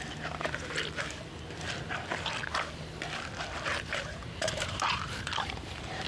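Hawthorn berries being mashed by hand with a splash of water in a titanium mug, giving irregular crunching and squishing. The strokes grow louder and come closer together from about four and a half seconds in.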